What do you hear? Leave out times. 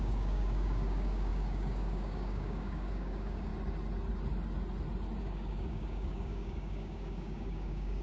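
Diesel engine of a large inland cargo barge running as the ship passes close by.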